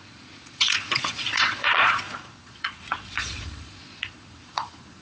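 Pages of a hardcover picture book being turned and the book handled: a few soft, crinkly paper rustles, then scattered faint taps and clicks.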